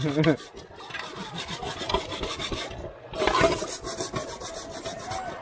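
Pumice stone (buga) scrubbing soot off a blackened cooking pot, with quick repeated rasping strokes and a short pause about halfway through.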